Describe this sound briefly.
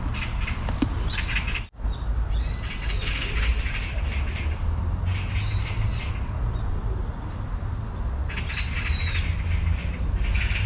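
Insects chirring steadily in summer vegetation, with short bird chirps now and then and a low rumble underneath.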